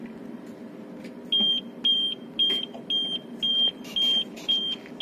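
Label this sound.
vehicle beeper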